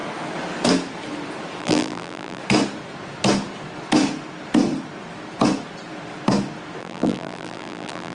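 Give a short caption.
A knife chopping monkfish on a thick round wooden chopping block.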